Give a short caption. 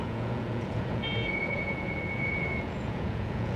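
A street tram running, its motor whine rising in pitch as it gathers speed.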